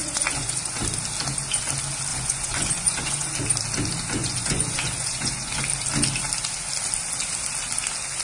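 Hot oil in a kadhai sizzling and crackling steadily as thin slices of raw banana are shaved straight into it off a steel grater's slicing blade, with faint repeated strokes of the banana across the blade.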